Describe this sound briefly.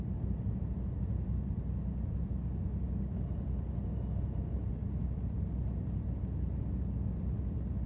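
Steady engine and road rumble inside a truck cab while driving down the highway.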